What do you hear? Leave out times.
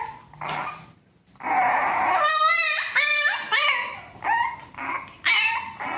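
A puppy yipping, whining and barking in a string of high calls that bend up and down, one of them quavering rapidly.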